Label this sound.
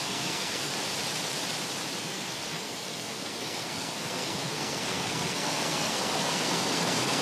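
ambience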